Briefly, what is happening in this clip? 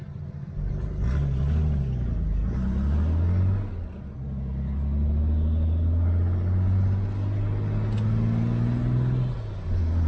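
Chevrolet Opala engine heard from inside the cabin, accelerating and climbing in pitch up through the gears, with the revs dropping at each of four upshifts.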